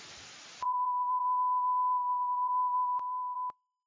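A burst of TV static hiss, then a steady pure test-tone beep at about 1 kHz. The beep lasts about three seconds, drops in level shortly before the end and cuts off suddenly.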